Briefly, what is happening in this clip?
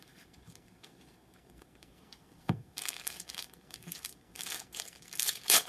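Plastic-foil trading-card pack wrappers crinkling and tearing as packs are opened by hand, in irregular bursts.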